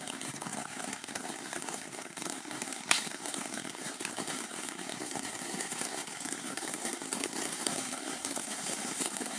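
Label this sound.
firework fountain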